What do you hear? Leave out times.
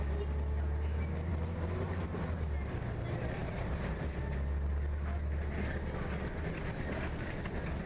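Scania OmniCity single-deck bus heard from inside the saloon: the engine runs at a steady low note.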